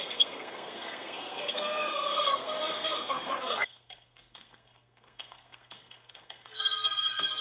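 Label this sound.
phone ringtone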